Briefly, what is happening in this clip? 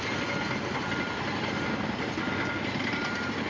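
Cat D5K2 low-ground-pressure bulldozer's diesel engine working under load, with its steel tracks clanking as it pushes dirt.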